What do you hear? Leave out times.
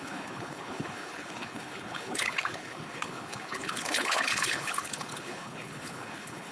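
Shallow water trickling over rocks, with a few louder splashing bursts and scattered small clicks and scrapes as a sea cucumber is cut open with a knife and rinsed in the water.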